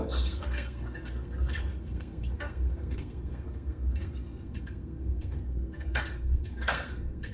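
Light, irregular clicks and taps of a tripod and LED grow light being handled as the light is screwed onto the tripod's mount, with a few louder knocks near the end.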